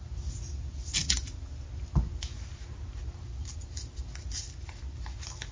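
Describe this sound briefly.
Blue painter's tape being peeled and pressed onto a foiled wooden lure body: faint crackly peeling and rustling in short bursts.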